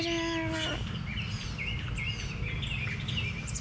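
A child's drawn-out 'umm' trails off in the first second. After it, small birds chirp faintly over a steady low outdoor rumble.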